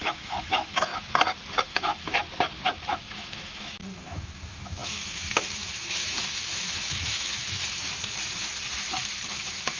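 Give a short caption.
Spatula scraping and tapping against a wok as garlic and onions fry in oil.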